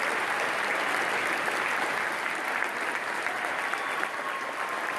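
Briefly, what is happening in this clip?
Large theatre audience applauding steadily in a standing ovation.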